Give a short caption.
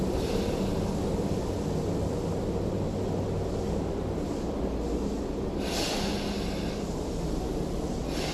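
Tokyu 8500 series subway train rolling into the platform and slowing to a stop: a steady low rumble.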